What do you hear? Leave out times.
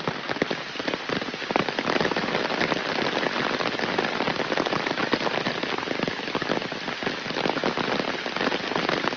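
Heavy rain falling steadily: a dense, even wash of drops with many small sharp taps as they strike surfaces.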